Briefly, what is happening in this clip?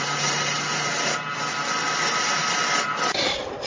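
Wood lathe running while a hand-held turning tool cuts into a spinning wood blank, a continuous scraping, shaving noise over the machine's steady hum.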